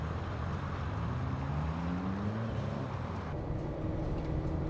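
Car engine and road noise heard from inside the cabin while driving. The engine's pitch rises as it accelerates, then eases to a steadier, quieter note after about three and a half seconds.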